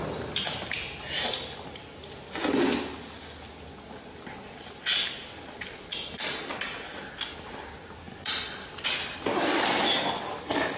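Close-up sounds of children biting into and chewing juicy green orange slices: irregular sharp wet clicks and smacks, with a couple of louder, longer juicy bites about two and a half seconds in and near the end.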